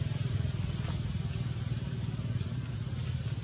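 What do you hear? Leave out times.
A motor vehicle engine running steadily: a continuous low rumble with a hiss above it.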